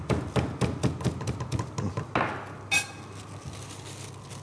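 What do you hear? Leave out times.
Chicken breast being pounded thin with a meat pounder through a plastic sheet.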